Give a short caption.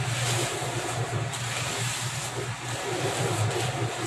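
Crisp fried onions being crumbled to a powder by hand on a plate: a dry, crackling rustle over a steady low hum.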